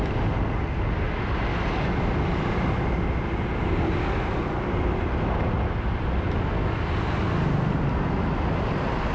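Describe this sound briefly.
Road traffic: a steady stream of vehicles, cars and heavier vehicles such as buses, passing with continuous engine and tyre noise.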